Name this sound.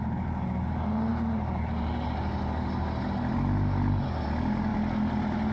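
diesel engine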